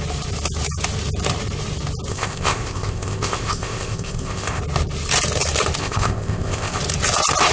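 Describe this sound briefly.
Bubble-wrap packaging crinkling and rustling as it is pulled and peeled off a phone box.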